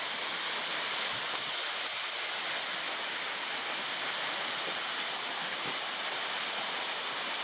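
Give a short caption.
A roughly 30-metre waterfall heard from its base: the steady, dense rush of falling water, in a good flow though a little on the low side.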